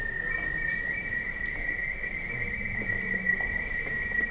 Am Schokoladenmuseum, Köln - exhibition room
tiny sound installation at the exhibition room
(Sony PCM D50, Primo EM172)